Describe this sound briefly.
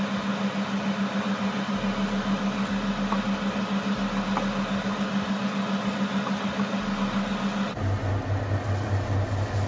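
Steady machine hum: a low drone under an even hiss.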